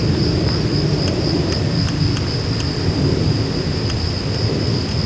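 Crickets chirping in a steady high trill over a low background rumble.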